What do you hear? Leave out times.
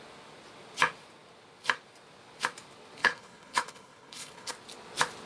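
Kitchen knife slicing a cabbage into shreds on a wooden cutting board.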